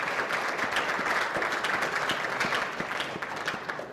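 Audience applauding: dense clapping that dies down near the end.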